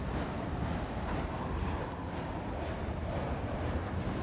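Autorack freight cars rolling past close by: a steady rumble of steel wheels on rail with occasional clicks as the wheels cross rail joints.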